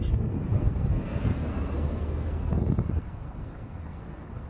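Wind buffeting the microphone of a camera on the outside of a moving car, over road noise. A low diesel engine drone from an oncoming backhoe loader passing close by is loudest for the first three seconds, then drops away abruptly.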